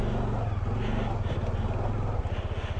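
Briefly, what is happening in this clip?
Motorcycle engine running at low speed on a muddy, rutted dirt road.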